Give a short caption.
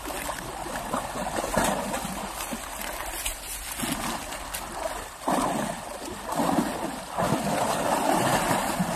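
Water sloshing and splashing as two elephants play and swim in a pond, with irregular splashes.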